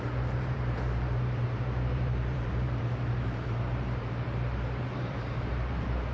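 Steady low mechanical hum with an even hiss over it, the running noise of room ventilation and air-conditioning machinery.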